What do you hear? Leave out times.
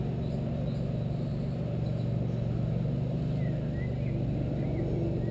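Steady low background rumble.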